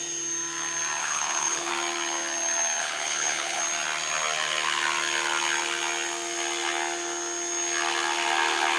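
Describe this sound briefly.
Radio-controlled model helicopter spooling up.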